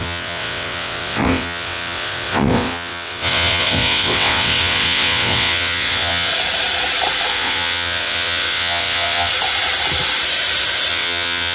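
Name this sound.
running tap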